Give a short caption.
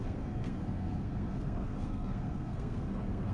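Airbus A330-200 jet engines and rushing airflow heard from inside the passenger cabin during the landing approach: a loud, steady noise with faint whining fan tones over it.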